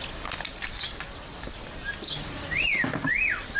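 A myna calling: two slurred rising-and-falling whistles about two and a half seconds in, then a fast run of repeated short whistled notes, about five a second, near the end. A few sharp clicks come before it.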